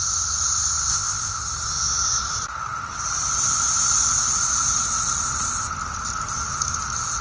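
Chorus of periodical cicadas: a steady, loud, high-pitched droning from many insects, with a lower steady buzz underneath. It dips briefly about three seconds in.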